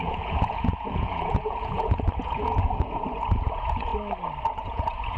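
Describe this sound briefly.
Underwater pool sound from a submerged camera: water churning and air bubbles rushing as people swing foam water dumbbells through the water.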